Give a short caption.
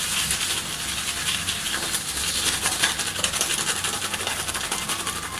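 Boar-bristle shaving brush (Kent VS60) swirling and scrubbing shaving lather over a bearded face and neck.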